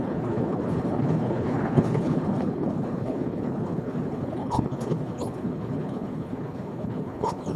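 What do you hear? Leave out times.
Car driving slowly through city traffic: steady engine and road noise.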